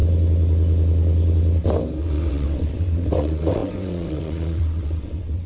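Cammed Hemi V8 pickup exhaust at the tailpipe, idling steadily, then revved sharply about two seconds in and twice more a second or so later, each rev falling back toward idle.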